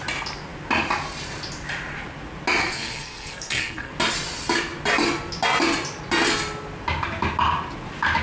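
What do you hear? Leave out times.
Kitchen utensils clinking and knocking against a pot and a chopper bowl as cooled boiled vegetables are spooned into a vegetable chopper.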